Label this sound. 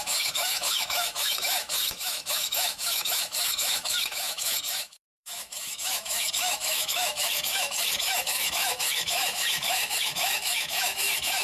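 hacksaw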